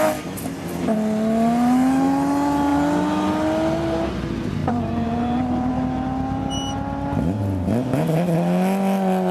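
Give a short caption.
Peugeot 205 rally car engines accelerating hard through the gears, one car after another. The pitch climbs through each gear and drops sharply at every shift, over and over.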